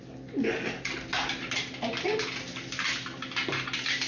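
Scattered clicks, taps and crinkles from hands working at a table with plastic bags, foil pans and a spoon in a plastic cup, beginning about a second in, with a couple of brief bits of voice and a faint steady hum underneath.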